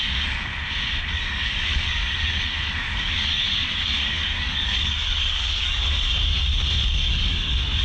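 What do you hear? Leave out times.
Wind rushing over the microphone in speedflying flight.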